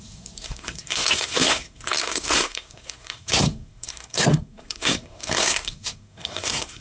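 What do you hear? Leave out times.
Thick fluffy slime with foam beads being squeezed, stretched and pulled apart by hand, giving irregular sticky crackling and tearing sounds.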